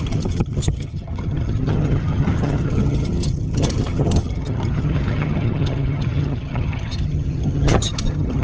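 Mountain bike descending a dirt trail: wind buffeting a head-mounted camera's microphone over the rumble of tyres and the bike rattling, with several sharp knocks as it hits bumps, the loudest about seven and a half seconds in.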